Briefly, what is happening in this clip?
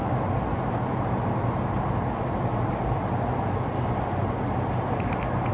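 Crickets trilling in one continuous, slightly pulsing high-pitched trill, over a steady low hum and background hiss.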